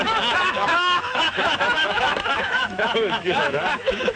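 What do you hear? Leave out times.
A group of men and women laughing and chuckling together, many voices overlapping without a break.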